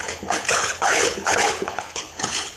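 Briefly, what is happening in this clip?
Steel spoon stirring puffed rice charumuri mix in a stainless steel bowl: repeated scraping, rustling strokes with clinks of the spoon against the bowl.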